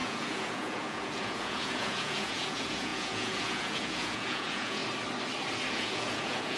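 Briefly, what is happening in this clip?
Water spraying steadily from a handheld shower sprayer onto a wet dog's coat in a stainless-steel tub, a continuous hiss, over a steady mechanical hum.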